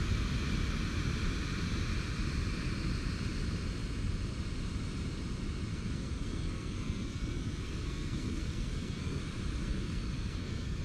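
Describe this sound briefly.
Steady rushing of wind and water spray on a camera riding a moving boat.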